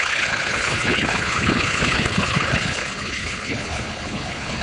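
Steady engine and road noise of a vehicle driving slowly along the road, easing slightly about three seconds in.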